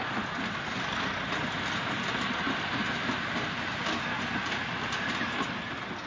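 Steam traction engines and vintage machinery running: a steady mechanical clatter with many small ticks and knocks.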